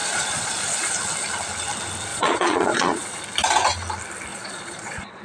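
Hot ghee with fried cashews and raisins sizzling in milky semiya payasam, the hiss fading over a couple of seconds. Then two short metal clatters of a pan or spoon against the steel pot, about two and three and a half seconds in.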